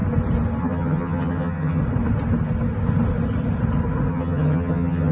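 Steady engine and road rumble inside a moving car's cabin, with faint ticks about once a second.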